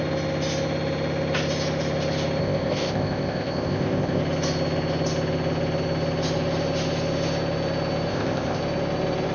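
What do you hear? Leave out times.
Samsung WW10N645RBW front-loading washing machine on its spin cycle: a steady motor hum that rises slightly in pitch.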